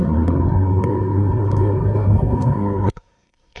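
Polaris RZR side-by-side engine running steadily, heard through the hood-mounted camera's microphone as the vehicle creeps forward. It cuts off suddenly about three seconds in.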